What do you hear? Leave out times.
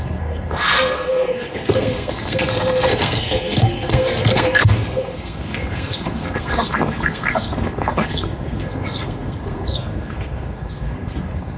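Domestic ducks quacking now and then. Later, a wood fire catches and burns strongly in a clay oven, crackling and roaring.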